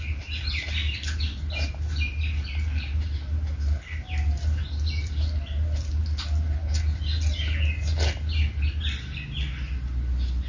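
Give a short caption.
Eating by hand: rice and curry squished and mixed with the fingers, chewed, with sharp clicks and smacks.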